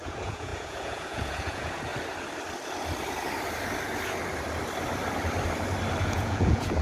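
Road traffic: cars driving round a roundabout, a steady rushing hiss that swells a little in the middle. Wind buffets the microphone now and then, strongest near the end.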